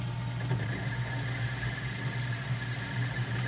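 Metal lathe running while facing the end of a bar of unknown metal: a steady motor and spindle hum with a steady high-pitched squeal from the cut.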